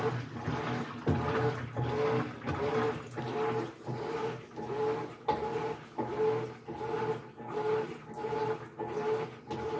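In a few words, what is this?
washing machine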